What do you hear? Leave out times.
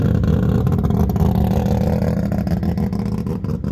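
Mazda rotary-engined cars driving slowly past one after another in a parade, their rotary engines running at low revs with a rapid pulsing note that swells as each car passes.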